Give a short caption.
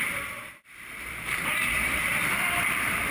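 Ice rink ambience picked up from the hockey goal: a steady hiss of skates scraping the ice.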